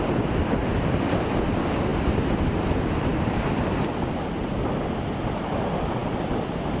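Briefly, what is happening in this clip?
Strong storm wind buffeting the microphone over rough sea surf washing against the shore, a loud, continuous rushing noise heavy in the low end.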